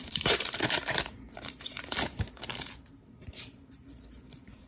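The wrapper of a Score football trading-card pack being torn open and crinkled by hand: a dense crackling for about the first second and a half, then a few scattered crinkles and rustles that die away about three seconds in.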